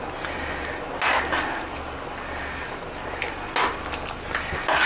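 Metal spoon knocking a few times against a stainless steel pot, sharp separate clinks a second or two apart, over a faint steady low hum.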